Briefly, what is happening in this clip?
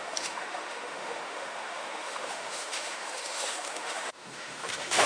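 Shallow stream running steadily.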